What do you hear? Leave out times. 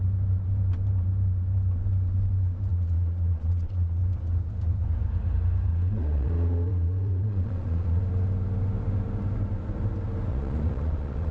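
Porsche 911 SC's air-cooled flat-six running at low revs, heard inside the cabin as a steady low drone while the car rolls slowly.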